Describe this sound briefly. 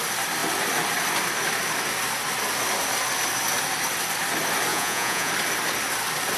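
Marx tinplate streamlined diesel toy train running on metal O27 three-rail track: a steady whirring motor and wheel rattle with a thin, high, constant whine.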